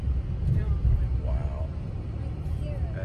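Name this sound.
car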